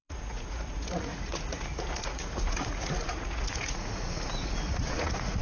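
Mountain bikes rolling onto a dirt trail: scattered clicks and crunches of tyres on gravel and roots, turning into a louder rumble with knocks as the descent picks up speed near the end.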